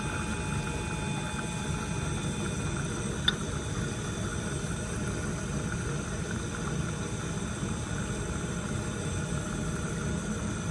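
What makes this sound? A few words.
homomixer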